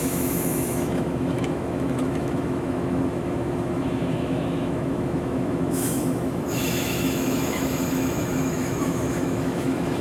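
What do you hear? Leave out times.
A yellow JR suburban electric train standing at the platform with a steady hum from its onboard equipment, broken by two short hisses of compressed air.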